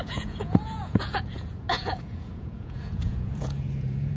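Brief cries and squeals from children at play, with a couple of sharp knocks about half a second in. In the last second and a half a car engine's low, steady hum grows louder.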